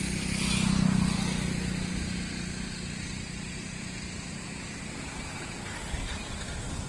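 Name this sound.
vehicle engine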